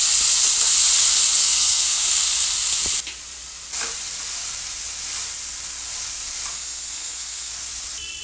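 Green peas, sliced onion, garlic and green chillies sizzling in oil in a frying pan, with a few light spatula clicks. The sizzle is loud at first and drops sharply to a quieter sizzle about three seconds in.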